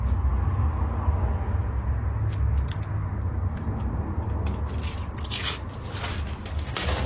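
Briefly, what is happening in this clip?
A hornstone biface being worked by hand, stone on stone.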